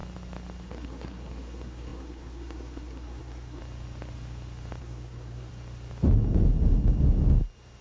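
Steady low hum with faint crackles on a bootleg workprint's soundtrack. About six seconds in, a loud deep rumble starts suddenly and cuts off abruptly at the end.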